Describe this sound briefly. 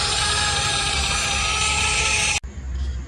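Small electric gear motors of a YIGONG RC toy excavator whining as it drives on its tracks and works its arm, the whine shifting in pitch.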